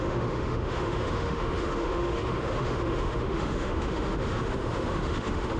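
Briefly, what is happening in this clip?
Steady rush of wind and tyre noise on an onboard action camera on a road bike at racing speed.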